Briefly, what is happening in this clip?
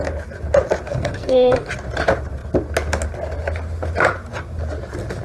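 Scissors snipping and hands working a doll's cardboard-and-plastic packaging: a run of irregular sharp clicks with short rustles and crinkles.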